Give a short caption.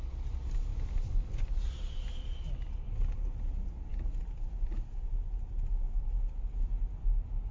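In-cabin rumble of a Mahindra Scorpio-N driving over a rough, broken mountain road: a steady low drone of engine and tyre noise.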